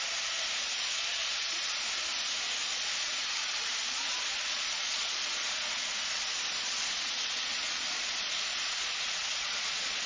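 Union Pacific Big Boy 4014 steam locomotive venting steam in a loud, steady hiss.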